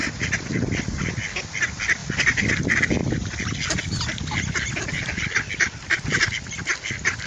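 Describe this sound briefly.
A flock of mallard ducks quacking, many short calls overlapping and repeating throughout.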